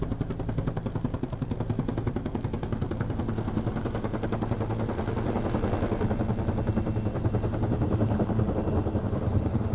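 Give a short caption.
Firefighting helicopter with a water bucket slung beneath it, flying low overhead with a rapid, steady beat of its rotor blades.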